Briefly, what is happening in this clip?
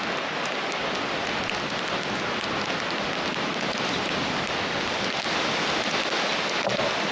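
Wood campfire crackling: sharp pops at irregular intervals over a steady hiss.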